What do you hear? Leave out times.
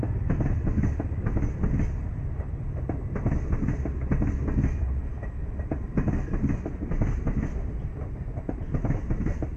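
Indian Railways ICF passenger coaches rolling past, their wheels clattering over the rail joints in a repeating clickety-clack over a steady low rumble.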